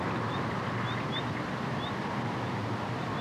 Paisaje sonoro en lo alto de la sierra (900m). Sonidos distantes del tráfico y maquinaria agricola conviven con las aves que habitan en la vegetación que se extiende por la ladera.
Spain, 24 July 2011